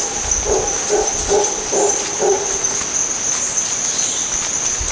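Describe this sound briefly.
A troop of howler monkeys calling.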